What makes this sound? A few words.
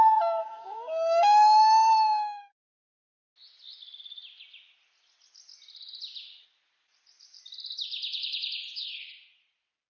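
howl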